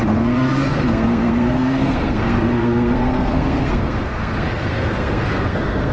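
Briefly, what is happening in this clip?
Small-bore two-stroke dirt bike engine being ridden hard, revving up and easing off over and over, its pitch climbing and dropping with each throttle change and shift.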